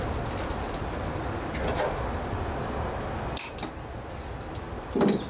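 Hand-work noises from fastening wiring in a bus engine bay: a few small clicks and rubs, then a louder knock near the end as a tool is set down on the tool tray, over a steady low background noise.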